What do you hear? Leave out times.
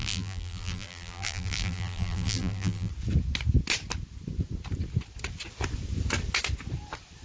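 Dry sticks and twigs snapping and clacking as they are broken by hand and dropped onto a pile: a run of sharp, irregular snaps.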